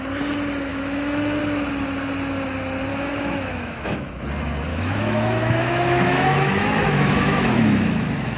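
Old ex-RAAF military truck's engine pulling under load: a steady note for about four seconds, a brief dip, then the revs climb for several seconds before falling away near the end.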